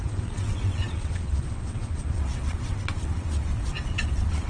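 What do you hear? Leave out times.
Fingers scratching through a cat's fur, with faint scattered clicks and rustles over a steady low rumble.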